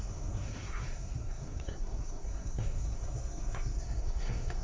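Steady chirring of crickets in the background, with faint clicks and taps as the metal detector is handled.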